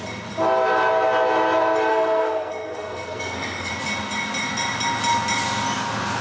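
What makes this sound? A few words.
locomotive horn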